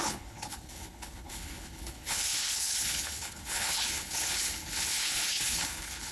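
A metal stool knocks once as it is set down, under half a second in. From about two and a half seconds in, a straw broom sweeps a tiled floor in repeated hissy swishes, about one or two strokes a second.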